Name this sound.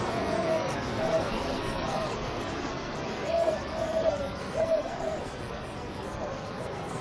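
dove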